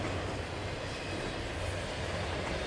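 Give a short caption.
Freight cars of a mixed freight train rolling past close by: a steady heavy rumble of steel wheels on the rail, with faint high wheel squeal running through it.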